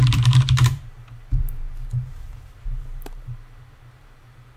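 Typing on a computer keyboard: a fast run of keystrokes in the first second, then a few single clicks, over a steady low hum.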